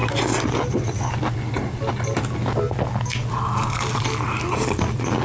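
Biting into crispy fried chicken and chewing the crunchy batter coating, with many short, sharp crunches and crackles.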